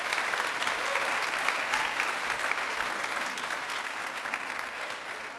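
Audience clapping, starting all at once and dying away over the last couple of seconds.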